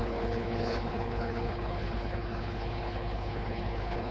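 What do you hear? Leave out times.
Lorry-mounted timber crane at work: the delivery truck's diesel engine and hydraulic pump running steadily, a droning hum with several held tones.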